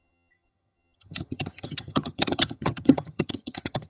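Typing on a computer keyboard: a quick, uneven run of key clicks that starts about a second in.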